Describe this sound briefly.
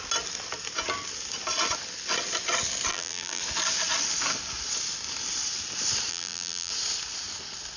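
Rockfish fillet sizzling on a cast-iron grill grate over an apple wood fire, a steady high hiss. A few sharp clicks and knocks cut through it.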